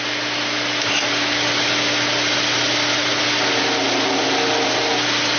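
A vacuum runs steadily over the hum of a drill press spinning a small drum sander. About three and a half seconds in, a piece of acrylic is pressed against the spinning drum and sanded, adding a wavering grinding tone.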